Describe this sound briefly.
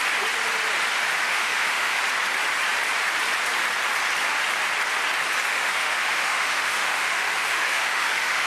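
Audience applauding steadily, a dense even clatter of many hands clapping.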